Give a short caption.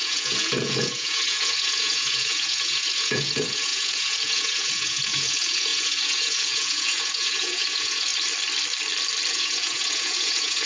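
Chopped onion hitting hot ghee in a metal pot and sizzling.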